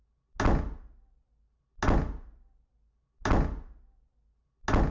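Heavy thuds repeated at an even pace, about one every second and a half, four in all, each hitting sharply and dying away over about half a second.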